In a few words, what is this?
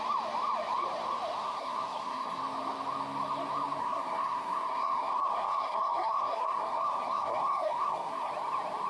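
siren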